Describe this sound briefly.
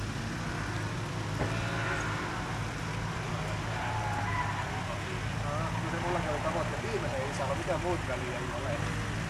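A competition car's engine being driven hard around a tarmac circuit, heard from trackside as a steady low drone that carries on throughout. People talk over it at times.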